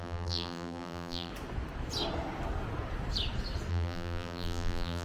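A small bird chirping repeatedly: about eight short calls, each falling in pitch, at uneven intervals. Under them runs a steady low outdoor background rumble.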